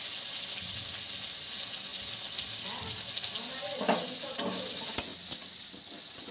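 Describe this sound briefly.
Sliced onions sizzling in hot oil in an iron kadai, with a metal spatula stirring and scraping against the pan and giving a few sharp clicks.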